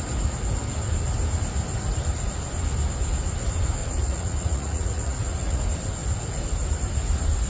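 Steady high-pitched insect chorus buzzing without a break, over a low rumble.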